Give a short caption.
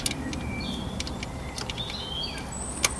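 Scattered clicks of a small ratchet on the tiny bolts of a camshaft central magnet adjuster.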